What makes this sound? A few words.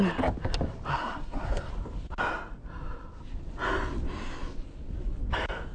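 breathing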